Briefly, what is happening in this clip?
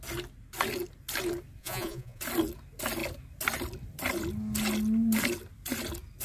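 A cow being milked by hand.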